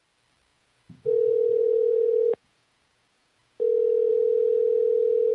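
Telephone ringback tone heard on the calling end of a phone line: two steady rings, the second longer, with a short silence between them.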